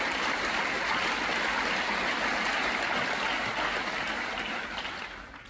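Audience applauding steadily in a large hall, dying away near the end.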